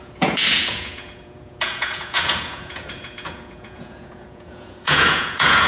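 Hammer striking the steel fittings of a Ford Model T rear axle's radius rods, with each blow ringing. There is one loud ringing clank about half a second in and a few light taps and clicks after it. Near the end, steady blows come about half a second apart.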